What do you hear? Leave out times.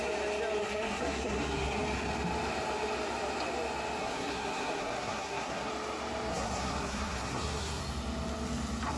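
Tata Hitachi hydraulic excavator running while it digs, its diesel rumble and steady hydraulic whine strengthening and easing a few times as the boom and bucket work.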